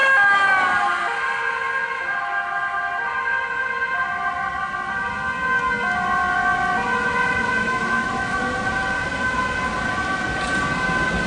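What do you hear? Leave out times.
Emergency response car's two-tone siren alternating between a high and a low note over a steady high tone, loud as the car approaches.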